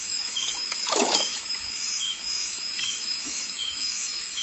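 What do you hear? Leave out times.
Night insects calling.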